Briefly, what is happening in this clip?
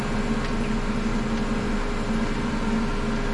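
Snowblower engine running steadily at constant speed while clearing the driveway; a loud, unchanging engine drone.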